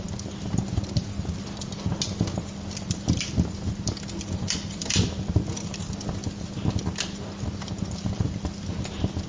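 Wood fire crackling with small irregular pops, one louder pop about five seconds in, over a steady low hum.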